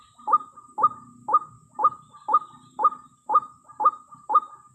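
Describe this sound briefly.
White-breasted waterhen call used as a decoy lure.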